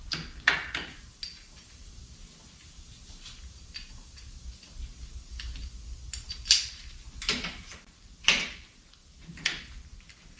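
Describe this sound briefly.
Irregular light metallic clinks and taps as brass guide shoes, honing stones and numbered shims are fitted by hand to a cylinder hone's head; the honing machine is not running.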